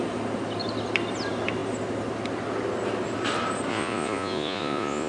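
Airbus A340-600 taxiing, its four Rolls-Royce Trent 500 jet engines at idle giving a steady low hum, with small birds chirping. From about three seconds in, a short beep repeats about twice a second.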